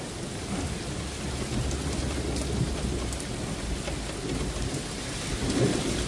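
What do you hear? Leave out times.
Heavy rain falling steadily through continuous rolling thunder from a severe thunderstorm.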